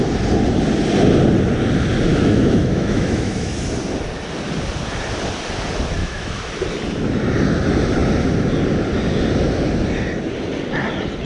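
Wind buffeting the microphone over waves washing up the beach. The wind eases near the end, leaving a few short scuffs.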